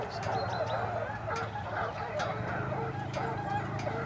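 A pack of bloodhounds in cry, heard faintly from a distance: many short, overlapping baying voices as the hounds run a clean-boot line.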